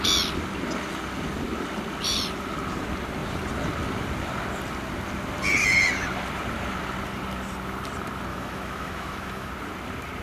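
Small outboard motor running steadily as a motorboat crosses the harbour, a low hum with a faint steady whine. Three short high bird calls cut through it, about a second apart at first and then near the middle; the last is the loudest.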